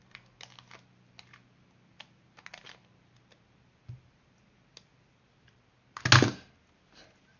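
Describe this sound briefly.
Plastic 2x2x1 puzzle cube being turned by hand.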